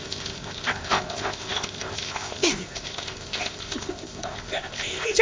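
White domestic ducks pecking feed pellets from an open hand and off a concrete ledge: a scatter of quick bill clicks and pecks, with water moving beneath them.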